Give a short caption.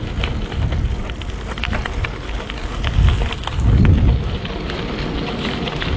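Wind buffeting the microphone of a bike-mounted or hand-held camera.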